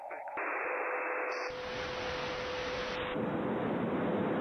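Loud static hiss from a degraded videotape, jumping abruptly in tone several times, with a steady humming tone running through it from about half a second in.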